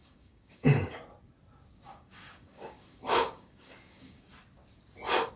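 Hard, noisy exhalations, one about every two seconds, from a man straining through weighted pull-ups with 20 kg on his back. A louder, sudden burst comes about half a second in.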